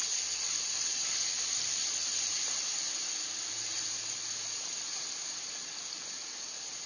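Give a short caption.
Ginger-garlic paste sizzling in hot oil, a steady hiss that slowly dies down as it is stirred.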